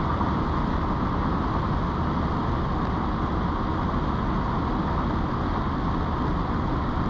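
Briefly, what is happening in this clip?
Steady in-cabin sound of a 1988 Mercedes-Benz 560SL under way: a low drone from its V8 engine, mixed with road and tyre noise, holding an even level throughout.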